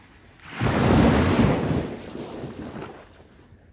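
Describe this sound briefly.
Waves breaking on the beach: two surges of surf.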